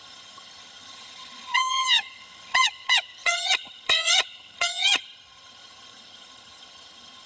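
A hand-blown roe deer call sounding six loud, nasal squeaks that imitate a doe during the rut to lure a buck: one longer call, two short ones, then three more.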